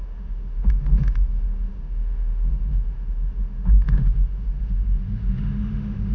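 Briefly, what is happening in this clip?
Low rumble of a small SUV driving slowly over full speed bumps.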